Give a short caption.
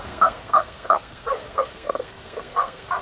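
Tago's brown frog (Rana tagoi) calling.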